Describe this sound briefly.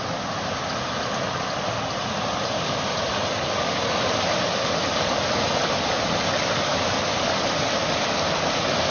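Water running along a stone-lined channel.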